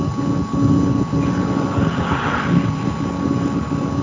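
Steady low rumble with a constant hum, background noise from an open microphone on a video call; a brief hiss swells about two seconds in.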